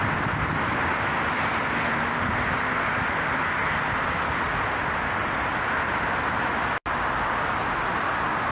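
Steady rush of distant road traffic, an even hiss in which no single vehicle stands out. It drops out for an instant near the end.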